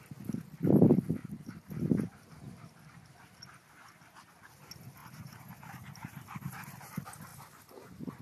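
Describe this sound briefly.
Black Labrador retrievers panting as they run.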